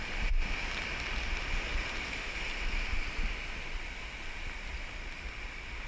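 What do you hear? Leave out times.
Wind buffeting the microphone in uneven low gusts over the continuous hiss and wash of shallow surf running up the sand.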